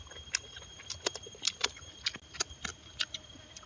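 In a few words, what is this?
chewing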